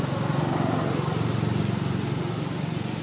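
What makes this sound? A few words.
engine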